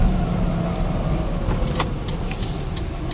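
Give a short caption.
Inside a 2011 Toyota Prius on the move, its 1.8-litre four-cylinder engine misfiring on cylinder 1 with a knocking rattle.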